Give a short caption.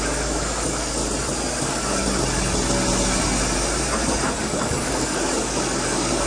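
Kobelko SK200 excavator's diesel engine running steadily under digging load as the bucket works into wet earth, heard from the operator's cab.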